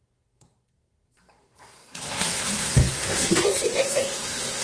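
Bathtub tap turned on about two seconds in: water gushing steadily from the spout into the tub.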